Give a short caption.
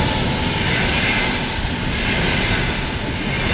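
EP20 electric locomotive and a train of double-deck passenger coaches running through at speed.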